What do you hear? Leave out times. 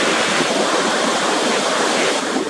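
Roar of Niagara's Horseshoe Falls heard from the brink: a steady rushing of falling water, with wind buffeting the microphone in gusts.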